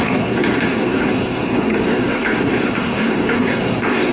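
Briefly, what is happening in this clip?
Light metallic clicks and ticks as a flywheel puller is threaded by hand onto an ATV engine's flywheel.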